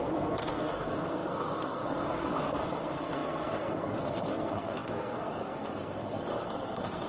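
Skateboard wheels rolling steadily over asphalt, with a sharp clack of the board about half a second in and a couple of lighter clicks a few seconds later.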